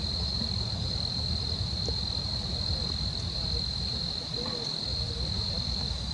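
Steady, unbroken high-pitched trill of a chorus of crickets, over a low rumble.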